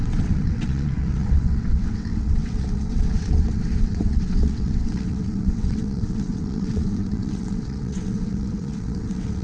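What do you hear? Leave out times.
A van engine idling, a steady low hum with a few fixed pitches that changes little.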